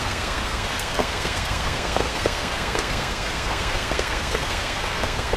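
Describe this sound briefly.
Light rain falling steadily, with individual drops heard as many small ticks over a low, even rumble.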